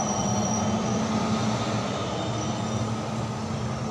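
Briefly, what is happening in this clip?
Indian Railways passenger coach rolling slowly through a station, heard from its open doorway: a steady running noise of wheels on rail with a low hum. Faint, brief high wheel squeals come a few times.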